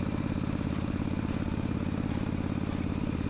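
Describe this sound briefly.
Yamaha Virago cafe racer's V-twin engine running at a steady cruise, a rapid, even exhaust pulse at unchanging speed, heard from the rider's seat.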